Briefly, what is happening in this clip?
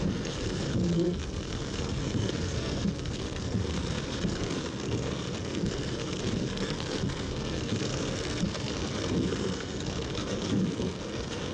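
Heavy rain pouring down on a moving car, heard from inside the cabin as a steady, dense hiss of rain on the roof and windscreen.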